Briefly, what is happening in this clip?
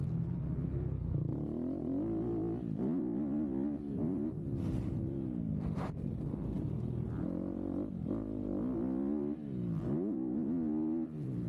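MX2 motocross bike engine, heard onboard, revving up and down again and again as the rider works the throttle and shifts gears around the track, with a few short knocks from the bike and rough ground.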